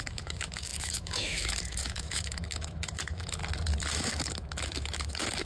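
A Panini Mosaic NFL trading-card pack's foil wrapper being torn open and crinkled by hand: a dense run of crackling tears and rustles.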